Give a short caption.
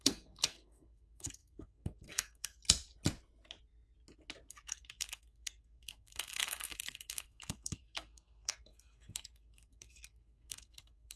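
Scattered small clicks and taps of fingers handling an opened smartphone while pulling on the battery's adhesive pull tabs.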